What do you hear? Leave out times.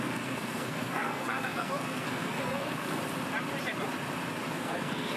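Busy street-food stall ambience: a steady wash of background crowd chatter and noise around satay skewers grilling over a charcoal grill.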